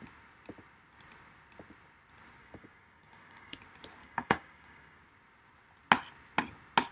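Light, scattered clicks of a computer mouse and keyboard, with a louder pair about four seconds in and three sharp clicks near the end.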